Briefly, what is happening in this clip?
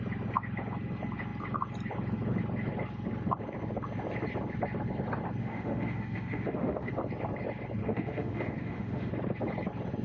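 2021 Indian Scout Bobber's V-twin engine running steadily while the motorcycle is ridden, with light wind noise over the microphone.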